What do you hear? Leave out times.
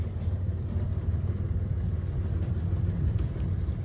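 An engine running steadily, a low rumble without change in pitch.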